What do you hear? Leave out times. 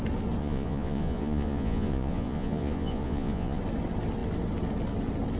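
Steady low road noise inside a car cruising on a wet highway: tyres on wet asphalt and the engine, heard through the cabin.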